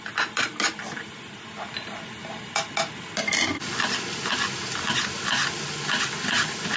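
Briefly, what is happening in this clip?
Minced meat frying in butter in a pan, sizzling as it browns.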